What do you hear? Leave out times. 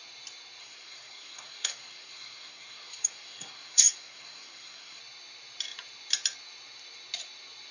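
Irregular sharp clicks and taps of small hard parts being handled during a PC mining-rig build, about a dozen in all, over a steady faint hiss.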